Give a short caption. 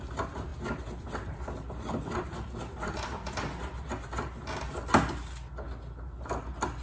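Small screwdriver working at a metal Kwikset keyed-entry doorknob during disassembly: irregular clicks, taps and light scrapes of metal on metal, with a few sharper clicks.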